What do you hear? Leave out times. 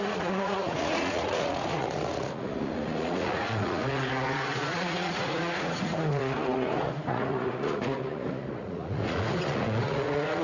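Rally cars on a tarmac stage, running one after another with their engines revving hard. The pitch rises and falls repeatedly with gear changes as they brake into a corner and accelerate out of it.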